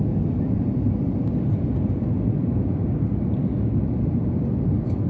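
Steady cabin noise of a jet airliner on approach, heard inside the cabin by the engine: a low, even rumble of engine and airflow with a faint steady hum.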